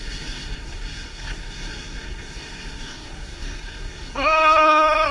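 Water and wind noise around a paddled kayak, broken near the end by one long horn blast of about a second, held on one steady pitch and sagging down as it cuts off.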